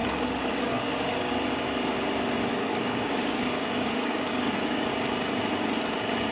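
Belt-driven turbocharger balancing machine spinning a turbo rotor (compressor wheel and shaft), running steadily. The rotor is still out of balance on this run.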